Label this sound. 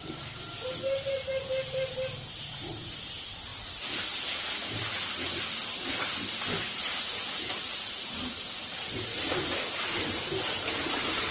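hose spray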